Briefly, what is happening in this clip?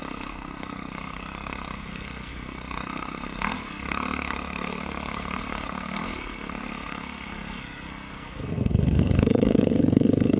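Big single-cylinder four-stroke dual-sport motorcycle engine running under way on a rocky dirt trail, with wind and clatter.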